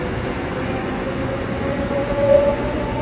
Fengshan Station - Beside the railway
Beside the railway, Train ready to go, Sony Hi-MD MZ-RH1, Rode NT4